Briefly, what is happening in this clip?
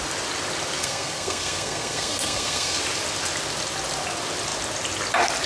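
Tamarind fish curry sizzling steadily in a nonstick pan over a turned-down flame.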